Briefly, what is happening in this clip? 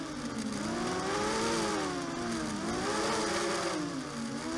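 ZMR250 mini quadcopter's four DYS BE1806 brushless motors and propellers whining. The pitch rises and falls over and over as the throttle changes in flight.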